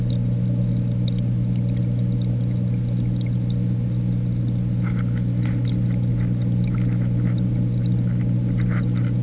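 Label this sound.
aquarium pump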